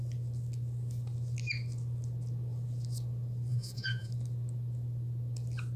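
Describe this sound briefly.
Capuchin monkeys giving short high-pitched chirps and squeaks, scattered irregularly, about twenty in all, over a steady low hum.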